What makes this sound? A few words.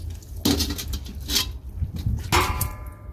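running water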